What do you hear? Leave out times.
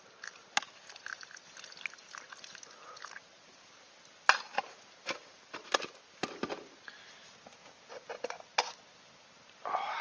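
Scattered light clinks and knocks of an aluminium mess tin and cooking gear being handled on a grill.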